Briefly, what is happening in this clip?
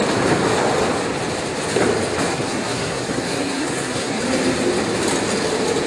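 Roach Gator Singulator powered roller conveyor running, cardboard cartons rolling across the rollers with a steady mechanical running noise.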